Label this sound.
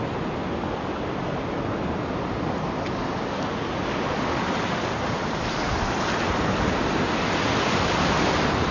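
ocean surf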